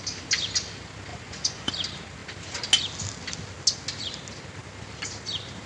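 Small birds chirping faintly: short, high chirps, some dropping in pitch, scattered irregularly at one or two a second.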